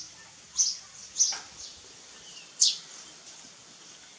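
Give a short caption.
A series of six short, high-pitched chirps, each falling quickly in pitch, at uneven intervals.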